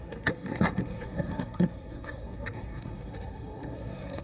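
A few knocks and clatters of ice-fishing gear being handled and set down on the ice, the sharpest about half a second and a second in, over a steady low hum.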